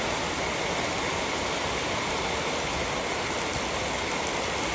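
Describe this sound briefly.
Steady rain falling on a flooded concrete slab, an even hiss of drops and splashes.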